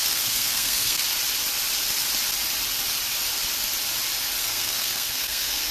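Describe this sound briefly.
Pork chops sizzling in hot oil in a frying pan, a steady loud hiss.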